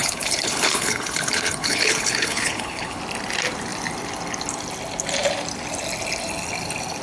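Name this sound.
pouring liquid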